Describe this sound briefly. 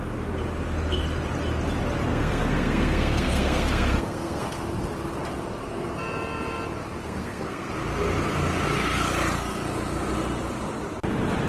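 Road traffic passing.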